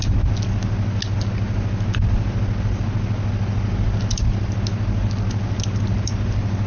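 Scattered small metallic clicks and ticks from a three-digit combination cam lock being handled and its number wheels turned, with one louder knock about two seconds in, over a low steady hum.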